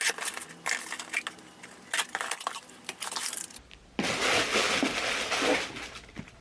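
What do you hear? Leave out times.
A cardboard shipping box being opened by hand: a knife slitting and scraping along the packing tape with crackling and clicking.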